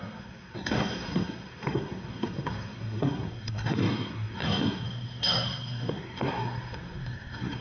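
A cardboard box is handled and opened on a tile floor: a string of irregular knocks and scrapes, with packaging rustling and a brief ringing clink about five seconds in.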